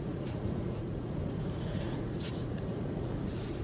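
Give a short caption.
Graphite pencil scratching on paper in a few faint, short strokes as lines are sketched.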